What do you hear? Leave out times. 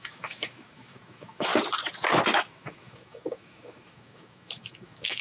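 Small paper-crafting handling noises: light rustles and crinkles of cardstock, sticker pieces and a strip of backing paper being picked up and handled, with scattered small clicks and taps.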